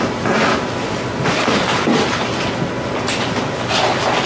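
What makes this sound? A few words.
wrapping paper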